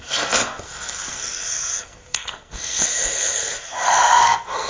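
A person hissing sharp, wheezy breaths in and out through the mouth about four times, the loudest near the end, the way one tries to cool a mouth burning from very hot chili sambal. There is a single sharp click about two seconds in.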